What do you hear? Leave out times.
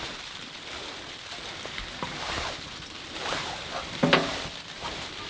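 Kindling fire crackling inside a small metal tent wood stove with its door open.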